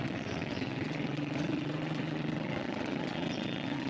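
A vehicle engine running steadily at low revs, over a haze of street noise.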